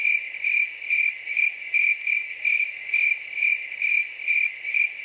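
Cricket chirping: one high-pitched chirp repeating evenly about three times a second.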